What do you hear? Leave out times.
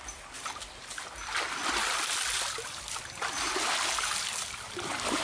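Water splashing and trickling in irregular bursts as cattle are washed.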